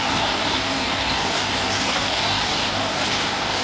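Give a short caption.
Tractor diesel engine running steadily under load, driving a tractor-mounted rotary tiller that churns through soil and crop residue.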